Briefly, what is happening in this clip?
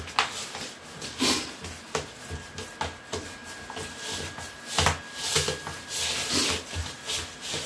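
Hands pressing and stretching pizza dough across a metal pizza pan: irregular rubbing and scraping strokes, with a few sharper knocks.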